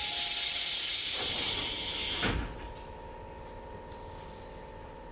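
A long blast of compressed air hissing from the Tobu 850-type railcar's pneumatic equipment. It cuts off a little under two and a half seconds in with a low thud, leaving a quieter steady hum.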